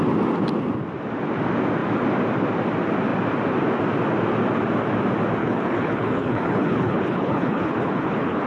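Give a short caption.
Atlantic surf breaking on a sandy beach: a loud, continuous rush of waves.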